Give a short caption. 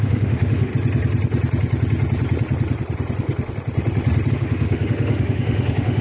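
Outrigger boat (bangka) engine running steadily under way.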